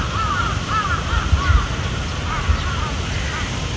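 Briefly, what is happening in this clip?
Cheetah chirping.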